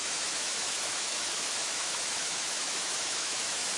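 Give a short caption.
Waterfall and rocky stream: water rushing steadily over boulders in one constant hiss.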